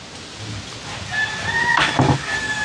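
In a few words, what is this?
rooster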